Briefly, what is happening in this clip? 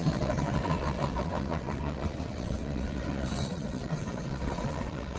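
Freight train tank cars and covered hoppers rolling past: a steady rumble and clatter of steel wheels on rail, with a few sharper clanks.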